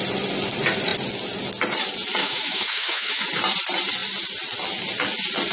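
Chopped onion, green chillies and curry leaves sizzling in a little oil in a black kadai, a steady high hiss. A steel spoon stirring them scrapes and knocks against the pan half a dozen times.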